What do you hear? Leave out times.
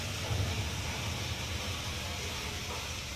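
Tap water running steadily onto hands and the tiled floor: a constant hiss with a low splashing rumble underneath.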